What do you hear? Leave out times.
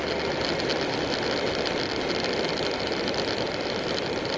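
Buell 1125R motorcycle riding at road speed: its V-twin engine running steadily under a heavy rush of wind and road noise.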